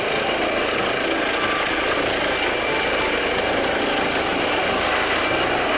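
Air ambulance helicopter lifting off and climbing, its rotor beating with a steady high turbine whine. The sound cuts off suddenly near the end.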